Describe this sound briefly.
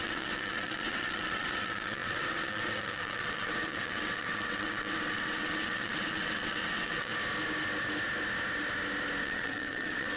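Motorcycle engine running steadily at cruising speed, heard from on board a moving bike, with a steady high whine and road and wind noise.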